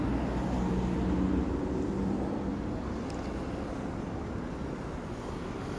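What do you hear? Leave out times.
Jet airplane passing low overhead: a steady engine rumble with a faint hum.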